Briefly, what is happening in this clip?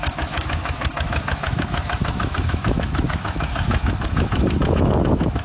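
Kubota ZT 155 DI walking tractor's single-cylinder diesel running steadily under load as it pulls a disc plough through dry soil, a rapid even chug of firing pulses.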